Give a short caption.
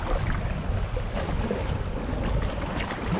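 Shallow seawater splashing and lapping around rocks, with wind rumbling on the microphone.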